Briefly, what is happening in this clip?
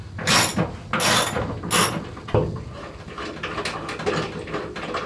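Hand socket ratchet clicking in short runs as bolts are worked, with scattered sharp metal clicks and knocks from the tool and fittings.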